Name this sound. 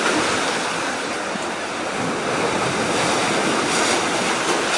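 waves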